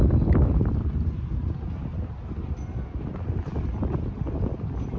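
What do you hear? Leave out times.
Footsteps on pavement, as uneven knocks over a low wind rumble on the microphone.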